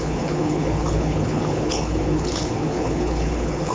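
Wet eating sounds of goat trotters in curry eaten by hand: scattered short squelches and smacks from fingers in the sauce and the mouth, over a steady low hum.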